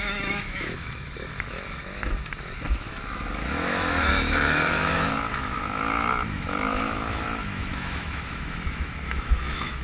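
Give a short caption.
Motocross dirt bike engine revving up and falling back again and again as the bike accelerates and shifts around the track, close to the rider's helmet. Several sharp thumps break in.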